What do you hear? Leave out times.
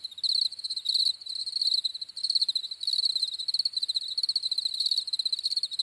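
European field crickets chirping in a meadow at night: several insects stridulating together in a continuous run of short, high chirps.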